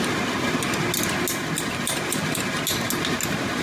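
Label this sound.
teaspoon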